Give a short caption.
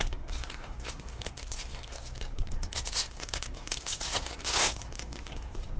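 Trading-card box and its wrapping being torn open by hand: scattered tearing and crinkling sounds with small clicks.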